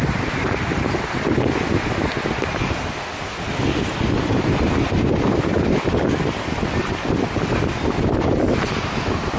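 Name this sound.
wind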